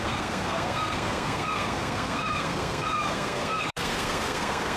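A bird calling over a steady rushing of wind and street noise: a run of short, arched calls repeated about every half second, ending as the sound cuts out for an instant near the end.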